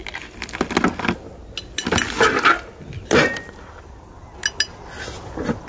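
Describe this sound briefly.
Dishes and utensils clinking and knocking at irregular intervals, a few strikes ringing briefly.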